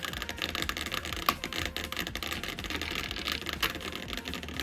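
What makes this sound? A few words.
spinning top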